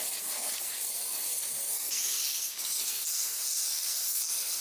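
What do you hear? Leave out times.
A handheld steam cleaner blasting steam over an engine bay.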